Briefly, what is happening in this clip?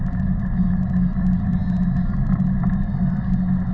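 Steady rumble of a Taga cargo bike rolling along a paved path, picked up by a camera mounted on the bike, with fast light rattling clicks throughout.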